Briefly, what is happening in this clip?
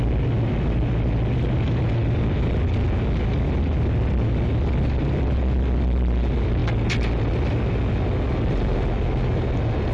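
Turboprop airliner's engine and propeller running on the landing roll, heard inside the cabin beside the wing: a loud, steady low drone.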